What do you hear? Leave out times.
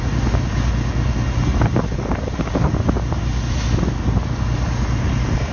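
Meon Kaiun ferry under way: a steady low drone from its diesel engines, with wind and the rush of water along the hull.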